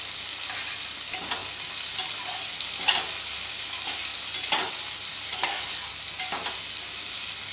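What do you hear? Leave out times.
Diced potato and sliced onion frying in oil in a metal pot, with a steady sizzle. A metal spatula stirs them, scraping and knocking against the pot at irregular moments.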